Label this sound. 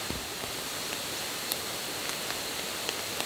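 outdoor ambience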